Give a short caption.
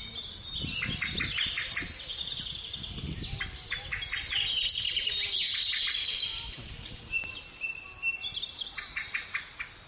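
Birds calling.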